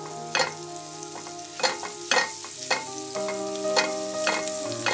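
Minced garlic sizzling gently in oil in a nonstick frying pan, being lightly fried rather than browned, while a silicone spatula stirs and scrapes across the pan in about two strokes a second.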